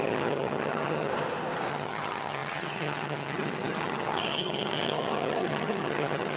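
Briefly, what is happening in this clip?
Voices talking throughout, with scattered short high pings and light clicks of a table tennis ball bouncing and being struck.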